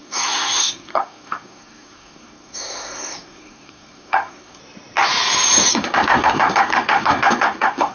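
Barred owl fledglings giving the raspy begging call of young barred owls three times, each a harsh hiss about half a second long with a thin whistle running through it. Right after the third call, one owlet flaps its wings rapidly, about ten beats a second for two seconds. There are a few short clicks between the calls.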